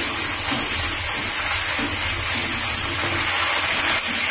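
Masala paste sizzling steadily in a nonstick kadai as a spatula stirs it and the cut bread pieces go in. A single sharp click comes near the end.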